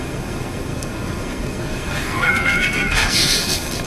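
A faint, high, steady squeaky call about two seconds in, held for about a second, then a short hiss.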